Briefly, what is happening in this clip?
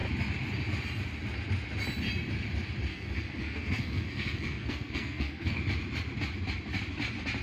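Freight train of tank cars rolling past.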